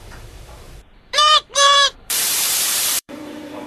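Two short, loud calls about half a second apart, followed by a burst of TV static, a hiss lasting about a second that cuts off suddenly, marking a switch of channel; a faint steady hum follows near the end.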